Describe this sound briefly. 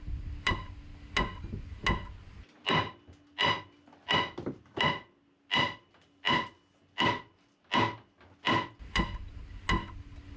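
Hammer driving nails into a new frame in a wooden boat's hull.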